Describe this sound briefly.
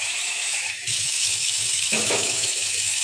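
Kitchen tap running into a steel pot of eggs held in a steel sink, a steady splashing stream as the pot is filled to boil the eggs.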